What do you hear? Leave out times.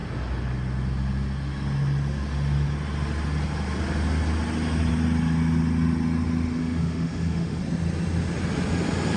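CrossCountry Voyager diesel multiple unit pulling out: its underfloor diesel engines throttle up.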